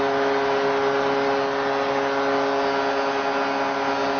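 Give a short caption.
Arena goal horn sounding one long, steady multi-tone blast over a cheering crowd, signalling a home-team goal.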